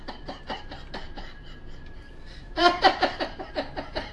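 A man and a woman laughing hard: quick breathy laugh pulses, about five or six a second, with a louder voiced laugh about two and a half seconds in.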